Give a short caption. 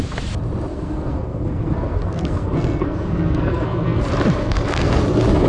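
Wind buffeting the microphone over choppy lake water, with a few light clicks of a spinning reel and rod being handled.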